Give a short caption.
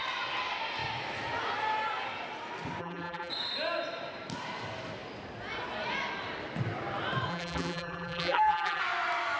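Volleyball game sounds: players calling and shouting and spectators' voices, with several sharp knocks of the ball being struck.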